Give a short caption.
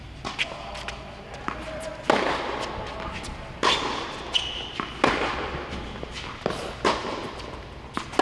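Tennis rally on an indoor hard court.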